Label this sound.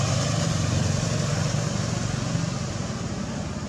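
vehicle engine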